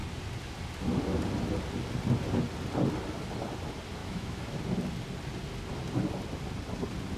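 Thunder rumbling over steady rain. The rumble swells about half a second in and surges twice soon after.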